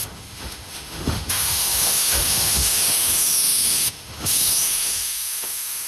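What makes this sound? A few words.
spray gun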